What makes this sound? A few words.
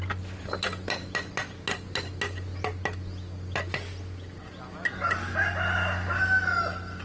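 rooster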